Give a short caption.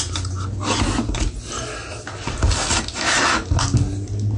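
Hands moving sealed cardboard trading-card boxes on a tabletop, sliding, lifting and setting them down with soft scraping and a few light knocks. A marker scratches numbers onto the boxes' shrink-wrapped lids.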